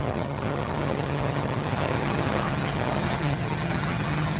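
Vehicle engine running with wind rushing over the microphone, heard from an open vehicle moving through traffic. The engine grows a little louder near the end.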